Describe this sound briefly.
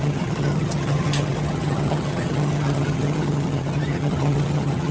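Steady low rumble of a Boeing 777-300ER's cabin in cruise: engine and airflow noise heard from a passenger seat.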